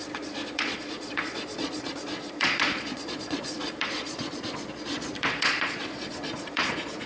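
Chalk writing on a chalkboard: faint scratching broken by sharp taps where the chalk strikes the board, about one or two a second, over a faint steady hum.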